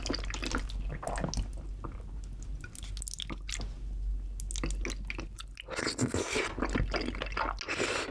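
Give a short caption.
Close-miked wet chewing and smacking of braised chicken and glass noodles coated in a creamy rosé sauce.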